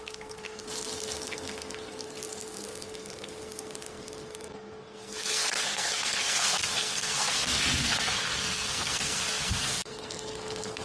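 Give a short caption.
Chicken pieces deep-frying in hot oil in a pan, sizzling and bubbling steadily over a constant hum.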